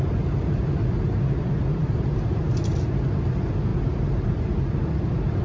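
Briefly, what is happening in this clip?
Boeing 737-800 cabin noise during landing: a steady low rumble of engines and airflow.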